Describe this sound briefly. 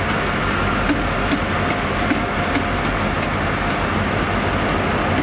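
A diesel multiple-unit train, two units coupled, running past steadily and drawing away. Its wheels click over the rail joints throughout, over a steady engine rumble and a faint held whine.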